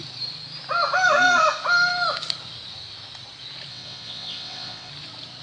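A rooster crows once, about a second in: a call of several rising-and-falling notes lasting about a second and a half. A steady high buzz and a low hum run underneath.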